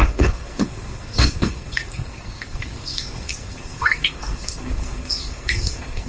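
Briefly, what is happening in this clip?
Clear plastic spoon stirring a watery mixture in a plastic tub.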